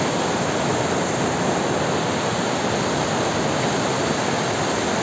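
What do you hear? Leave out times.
Fast mountain river rushing over rocks, a steady, even noise of white water.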